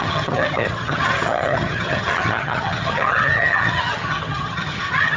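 Mixed voices of children and adults chatting and calling out, with high-pitched children's calls about three and a half seconds in and again near the end.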